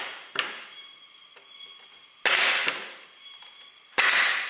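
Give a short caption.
Pneumatic coil nailer driving nails into the wooden boards of a beehive box.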